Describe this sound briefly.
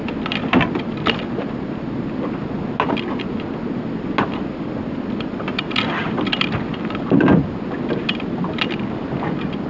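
Fishing tackle and gear being handled in a small aluminum boat: scattered clicks, clinks and knocks.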